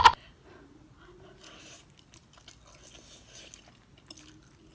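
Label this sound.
person eating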